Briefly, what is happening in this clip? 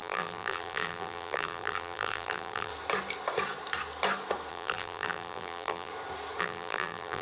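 Wooden spatula scraping and knocking against a nonstick frying pan in quick, irregular strokes, stirring minced garlic frying in oil.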